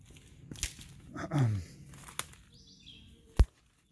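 Footsteps through leaf litter and palmetto fronds: a few light crackles and clicks, ending with one sharp click near the end, the loudest sound.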